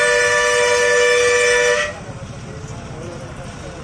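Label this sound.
vehicle horn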